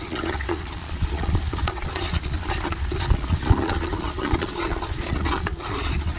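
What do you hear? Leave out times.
Tomato paste and onions sizzling as they fry in hot oil in an aluminium pot, with a metal spoon scraping and stirring against the pot.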